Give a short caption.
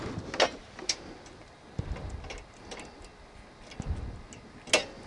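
Scattered light metallic clicks and clinks as short metal rods are set on a steel checker plate and clamped with locking pliers.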